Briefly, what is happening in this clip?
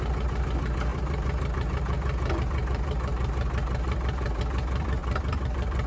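International Harvester TD-9 crawler's diesel engine starting.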